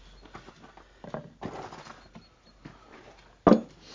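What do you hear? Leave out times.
A stonemason's round hammer striking a steel chisel into a stone block.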